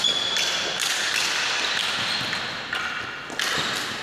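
Ball hockey play: irregular clacks and knocks of plastic-bladed sticks and the ball on a concrete arena floor.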